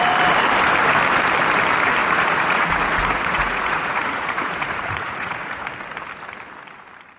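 Audience applause, a dense patter of clapping that fades steadily away to silence near the end.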